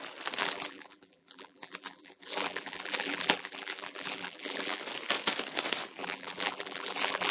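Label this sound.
plastic bag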